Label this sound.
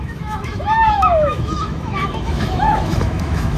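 children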